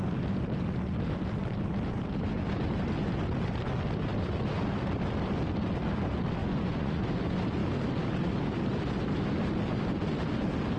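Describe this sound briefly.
Kawasaki Ninja motorcycle riding at a steady speed: loud, unbroken wind rush on the bike-mounted microphone with a steady engine hum underneath.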